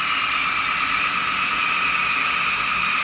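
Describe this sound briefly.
Model trains running on the layout: a steady electric motor whine.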